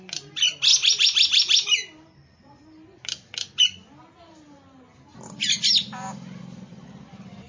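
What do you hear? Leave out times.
Caged jalak nias (common myna) singing loudly: fast rattling runs of repeated notes and sharp downward-sweeping whistles in bursts, with short pauses between them.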